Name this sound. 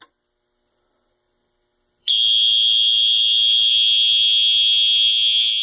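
fire alarm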